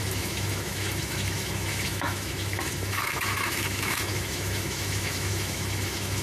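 Fish sizzling on a foil-lined tray over a steady low hum, with a knife clicking once about two seconds in and then scraping across the fish and foil for about a second.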